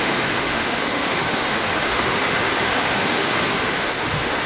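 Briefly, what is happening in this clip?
Heavy rain pouring down onto a water-covered street, a steady rushing hiss that does not let up.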